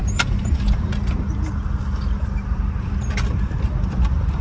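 Pickup truck driving, a steady engine and road rumble heard from inside the cab, with a couple of light clicks.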